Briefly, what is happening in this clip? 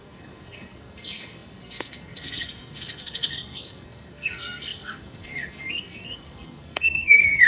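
White-rumped shama singing: a varied run of short whistles, chirps and clicks.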